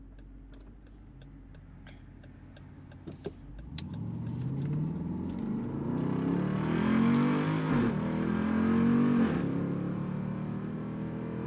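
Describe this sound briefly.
2019 Jeep Grand Cherokee SRT's 6.4-litre HEMI V8 with its mid mufflers cut and its valved exhaust mufflers open, heard from inside the cabin. It idles under a light regular ticking.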